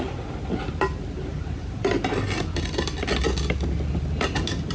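A slotted metal spatula scraping and prying at a sun-cooked egg stuck to a nonstick frying pan, cooked without butter: a single click about a second in, then a run of short scrapes and clicks from about two seconds in.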